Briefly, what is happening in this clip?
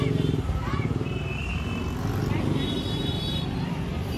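Motorcycle and scooter engines running as they ride past in a crowded street, mixed with the voices of the crowd.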